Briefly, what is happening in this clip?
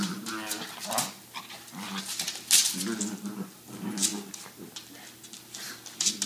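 Two small dogs play-fighting, growling in irregular bursts, with sharp clicks and scuffles between the growls.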